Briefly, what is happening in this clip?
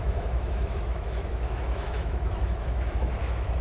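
Freight train boxcars rolling past close by: a steady low rumble of the wagons on the track, with a few scattered metallic clicks.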